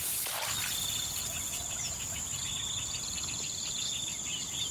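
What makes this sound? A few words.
footsteps in grass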